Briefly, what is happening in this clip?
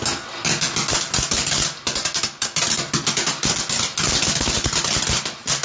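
Top Gun cone firework fountain burning, spraying sparks with a steady hiss and dense crackle.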